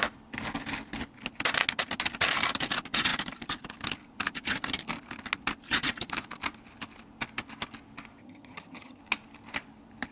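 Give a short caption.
Coins clinking and jingling inside a zippered leather coin sap as it is handled: many quick irregular clicks, with a few longer rasps in between.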